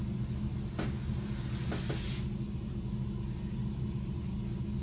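Kamishibai picture card pulled from its wooden theatre frame: a knock about a second in, then a short rustling slide around two seconds in, over a steady low hum.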